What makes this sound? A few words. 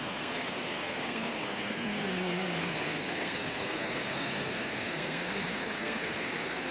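waterfall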